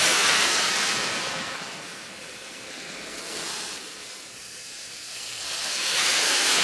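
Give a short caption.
Waves washing on a shore.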